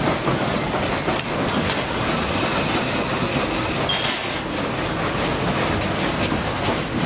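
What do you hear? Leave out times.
Motor stator production line machinery running: a loud, steady mechanical din made up of many fine clicks and rattles.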